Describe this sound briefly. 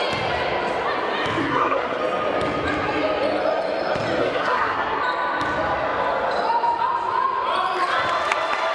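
Basketball game sounds in a large sports hall: a ball bouncing on the hardwood floor in repeated thuds, with players' voices calling out over it.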